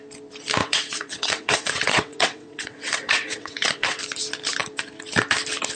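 A tarot deck being shuffled by hand: a run of quick, irregular flicks and riffles of cards.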